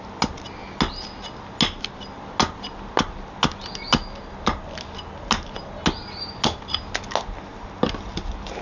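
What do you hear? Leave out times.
Carving axe chopping into a nectarine-wood fork blank held upright on a chopping block.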